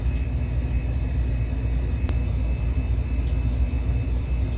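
Steady low mechanical rumble with a faint steady hum, and one faint click a little over two seconds in.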